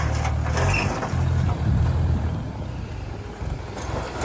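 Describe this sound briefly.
Mahindra 475 DI tractor's diesel engine running with a steady low drone while its hydraulic tipping trailer dumps a load of soil.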